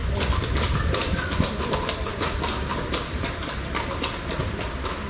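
Horse hooves clip-clopping in a run of irregular knocks, over a steady low rumble.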